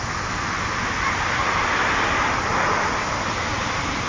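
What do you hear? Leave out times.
Airbus A330-223's two Pratt & Whitney PW4000 turbofans at takeoff thrust just after liftoff.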